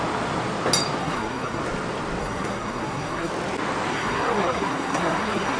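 Steady street background noise with passing traffic, and a single light metallic clink about half a second in.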